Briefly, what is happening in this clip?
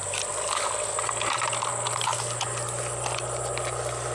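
A steady, high-pitched insect drone.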